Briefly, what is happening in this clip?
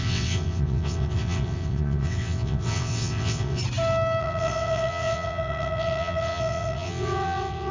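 RGE-20 diesel-electric locomotive running steadily under way.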